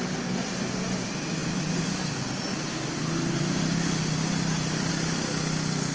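A motor engine running steadily: a low hum over an even hiss.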